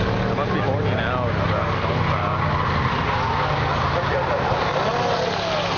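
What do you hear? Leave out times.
A field of old beater race cars running around an oval track: a steady, loud engine drone with revs rising and falling as cars pass and lift.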